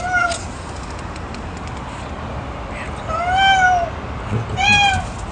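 Domestic cat meowing three times. A short meow comes first, then a long, loud one about three and a half seconds in, and another shortly after; each call rises and falls in pitch.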